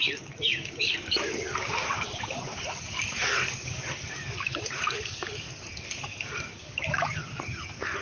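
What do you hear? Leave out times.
Small splashes and trickling water as a fish is freed from a monofilament gill net in shallow paddy water, with light bird chirps.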